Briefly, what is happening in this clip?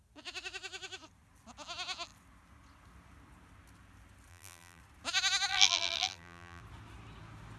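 Goats bleating, about eight separate bleats.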